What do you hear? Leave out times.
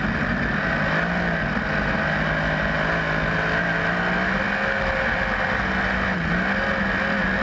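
A 360 winged sprint car's V8 engine running hard, heard from on board the car, its pitch rising and falling over and over as the throttle is worked around the oval.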